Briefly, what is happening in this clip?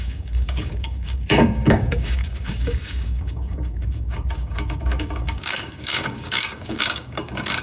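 Ratchet wrench tightening the nut on a sway bar end link.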